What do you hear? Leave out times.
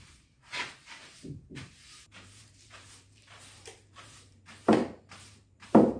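Floor being scrubbed with a cleaning brush.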